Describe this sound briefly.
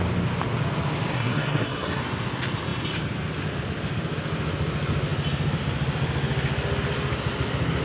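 A motor vehicle engine running steadily with road noise, the low rumble swelling and easing a little.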